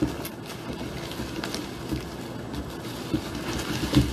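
Bubble wrap rustling and crinkling as hands handle a bubble-wrapped box, with a few sharper crackles.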